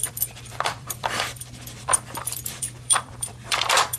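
Husky puppy working a plastic treat puzzle with its nose and paw: scattered light clicks and clacks of the plastic pieces and its collar tag, with louder knocks near the end.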